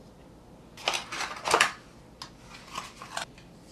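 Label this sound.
wire cutters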